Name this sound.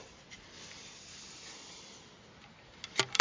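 ramrod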